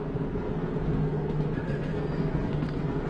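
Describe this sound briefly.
Scania double-decker bus under way, heard from inside the passenger saloon: a steady engine and drivetrain drone with body rattles.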